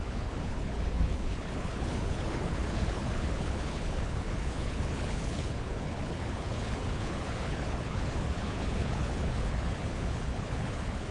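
Wind buffeting the microphone over a steady wash of ocean surf, with a stronger gust about a second in.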